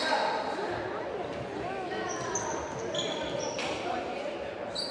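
Basketball game sounds in an echoing gym: a ball bouncing on the hardwood floor, voices of players and spectators in the hall, and a few short high sneaker squeaks.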